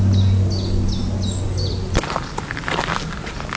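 A bird sings a run of about seven short, falling, high notes over a steady low hum. About two seconds in, the sound cuts abruptly to footsteps crunching on a gravel path.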